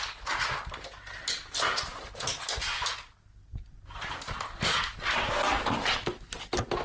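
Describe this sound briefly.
Cardboard box rustling and scraping as a cat pushes its head and front half inside it, in several long stretches with short pauses between.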